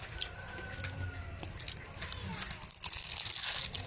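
A bite into a crisp fried bean-sprout spring roll (lumpiang toge): a loud, crackly crunch of the fried wrapper about three seconds in, after a few faint mouth and handling clicks.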